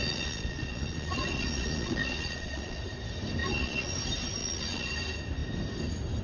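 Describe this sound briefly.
Passenger train carriage running along the track, heard from on board: a steady low rumble of the wheels, with thin, high squealing tones from the wheels that come and go.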